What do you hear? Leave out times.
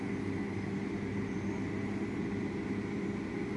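Diesel engine of a Vögele asphalt paver running steadily at close range.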